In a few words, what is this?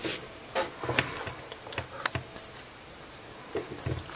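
strobe light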